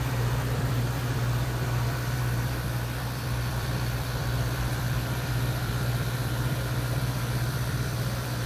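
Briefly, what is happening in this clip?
Window air conditioner compressors converted to a liquid chiller, running steadily with their fans: a constant low hum over a broad hiss. The chiller has been switched on by its thermostat and is pulling the chill box's temperature down.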